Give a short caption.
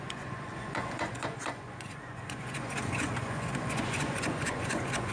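Two metal spatulas chopping and tapping on the steel cold plate of a Thai rolled-ice-cream stall, as the ice cream mix is chopped up on the frozen plate. The sound is quick, irregular clusters of sharp clacks.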